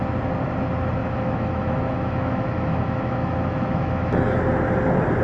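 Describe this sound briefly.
Aircraft engine noise on the ground.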